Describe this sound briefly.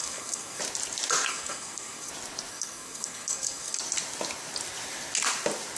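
Raw chicken pieces being worked by hand through thick tandoori marinade: faint, irregular wet squelches and small clicks.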